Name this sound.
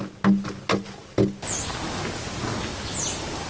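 digging tool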